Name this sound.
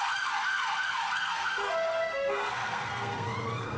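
police siren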